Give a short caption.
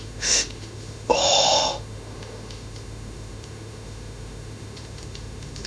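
Fingertips working foaming shower gel on the back of a hand.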